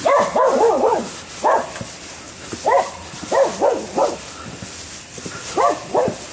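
Small dog barking repeatedly, about fifteen short barks in quick clusters of two to five.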